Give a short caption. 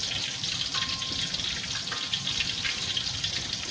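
Egg-and-flour-battered dory fish fillets deep-frying in hot oil in a wok: a steady sizzle with fine crackling.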